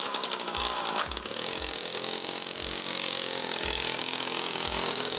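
Suzuki JR50's small two-stroke single-cylinder engine running as the bike pulls away under an adult rider, its pitch staying fairly level rather than climbing. The engine is bogging and has no pulling power, which the rider puts down to a carburetor that needs cleaning.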